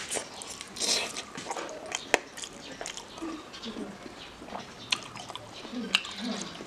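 Wet, sticky chewing and lip-smacking of gelatinous pork leg in gravy eaten by hand, with many sharp smacks throughout.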